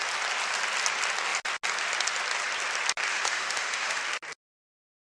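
Audience applauding steadily, with two brief dropouts, then cutting off abruptly about four and a half seconds in.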